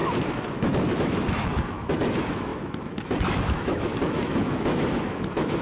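Aerial fireworks bursting in a rapid barrage: a loud bang right at the start, then repeated bangs every second or so over a dense run of small pops.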